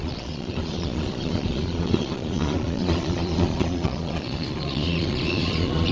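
Outboard boat engine idling steadily, with a few light knocks mixed in.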